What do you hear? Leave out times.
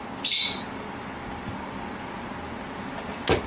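Wooden pestle pounding nagaimo yam in a plastic bag on a wooden cutting board.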